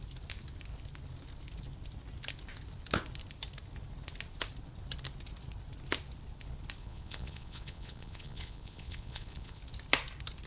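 Wood fire crackling in a fireplace: many small sharp pops at irregular intervals over a steady low rumble, with two louder pops, one about three seconds in and one near the end.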